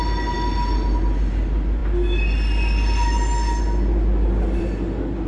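Freight train of covered hopper cars rolling slowly through a street crossing, with steel wheels squealing in two long spells over a steady low rumble.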